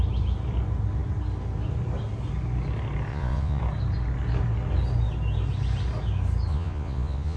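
Steady low background rumble with faint, scattered bird chirps.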